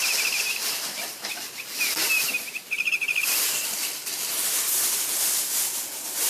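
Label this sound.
cat toy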